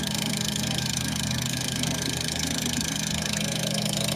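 Fuel injector test bench pulsing jet ski fuel injectors during a flow test: a rapid, even buzz of injector clicks over a steady hum, growing a little louder near the end.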